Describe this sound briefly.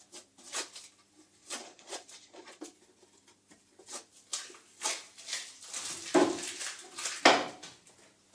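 A small oak box being handled on a wooden workbench: scattered light knocks and clunks of wood as the box and its lid are turned in the hands and set down.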